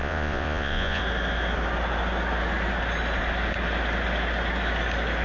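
Steady low electrical hum under a constant hiss, with a few faint clicks and a brief faint high tone about half a second in.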